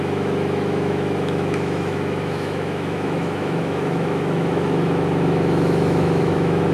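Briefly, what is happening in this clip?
A steady low machine hum made of several held tones, unchanging in level.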